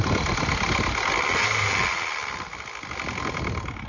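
2009 Mini Cooper S's turbocharged 1.6-litre four-cylinder idling, with a vibrating rattle from under the bonnet that the seller puts down to a loose bit of plastic. The sound drops in level about halfway through.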